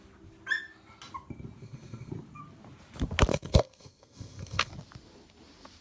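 Two short puppy yelps about a second in, followed by rustling and a few loud knocks of the camera being handled, the loudest about three and a half seconds in.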